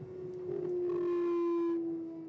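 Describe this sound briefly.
Kintetsu 5200 series train's Mitsubishi GTO-VVVF inverter and traction motors whining, the pitch slowly falling as the train slows on approach to a station.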